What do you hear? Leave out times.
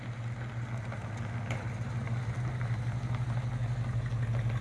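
First-generation Chevrolet Camaro's engine and exhaust rumbling as the car pulls away at low speed.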